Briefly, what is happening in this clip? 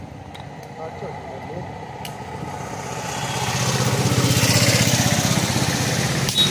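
Hammer blows on a steel punch driving the eye hole through a red-hot axe head on an anvil, striking at irregular intervals.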